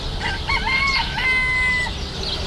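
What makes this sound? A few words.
rooster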